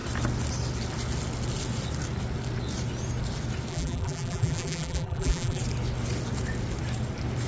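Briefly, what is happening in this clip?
Dry leaf sheaths and stems of a red ginger clump rustling and crackling in the hand, in small irregular clicks, over a steady low hum.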